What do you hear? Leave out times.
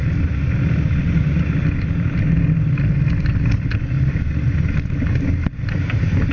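An ATV's engine running steadily at trail speed while riding over a rough dirt trail, its pitch shifting a little with the throttle, with scattered knocks and rattles from the bumps.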